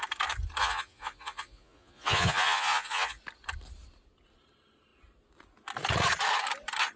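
Three pulls on the recoil starter of a cold-soaked McCulloch Super Pro 70 chainsaw on full choke, the rope rasping out and the engine turning over against its compression without firing. It is a cold start at about −25 °F, where the McCulloch recoil struggles.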